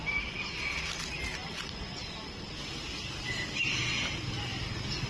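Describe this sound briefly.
Birds chirping in short calls, in two clusters.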